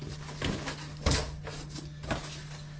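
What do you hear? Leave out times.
Cardboard box blank being handled and folded by hand, rustling and flexing, with scattered knocks and clacks of things set down on a workbench, over a steady low hum.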